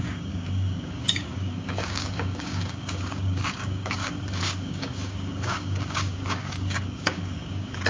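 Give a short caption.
Table knife scraping and spreading across crunchy toasted bread, a run of short scratchy strokes with a few sharper clinks of the knife against the plate, over a steady low hum.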